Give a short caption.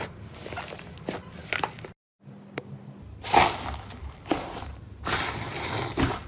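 Hands pressing, tearing and kneading slime.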